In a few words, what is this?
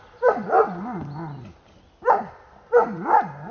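dog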